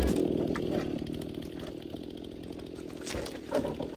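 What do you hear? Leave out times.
Chainsaw running at full throttle through a log, held at a steady high pitch.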